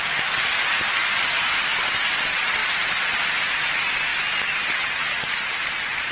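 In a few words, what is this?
applause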